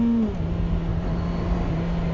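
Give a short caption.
Kawasaki Z1000SX inline-four engine running at low revs.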